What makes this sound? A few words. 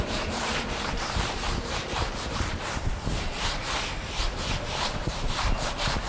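chalkboard eraser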